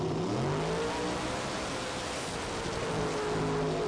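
Two drag-race cars, one nitrous-fed and one turbocharged, launching from the line side by side at full throttle and accelerating hard down the strip. Their engine notes climb in pitch as they pull away.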